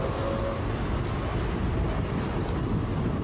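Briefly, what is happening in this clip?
Road traffic passing on a wet road.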